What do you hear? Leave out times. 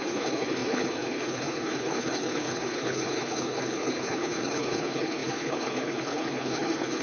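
Gas torch burning steadily.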